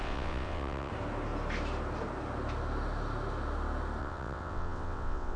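A low, steady drone with a faint hiss over it, and two soft brief sounds about one and a half and two and a half seconds in.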